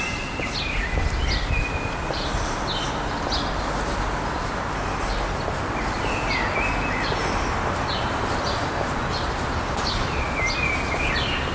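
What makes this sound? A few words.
footsteps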